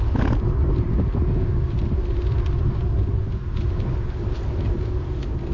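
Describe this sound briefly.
Wind rumble on a riding bicycle's camera microphone, with tyre road noise, a steady hum and scattered sharp knocks and rattles over the road surface.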